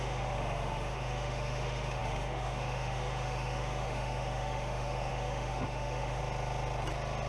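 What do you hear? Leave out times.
Small gas engine of a Craftsman 27-ton log splitter running steadily, driving the hydraulic pump while the ram splits a large firewood round; its note dips briefly a few times.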